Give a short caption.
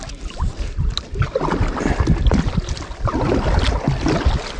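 Double-bladed kayak paddle dipping and pulling through water: irregular splashes and drips, with wind rumbling on the microphone.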